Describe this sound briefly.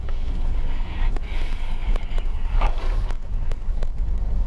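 A car driven over a rough, potholed road, heard from inside: a steady low rumble with frequent small knocks and rattles as it jolts over the broken surface.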